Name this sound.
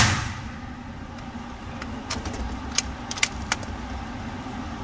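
rifle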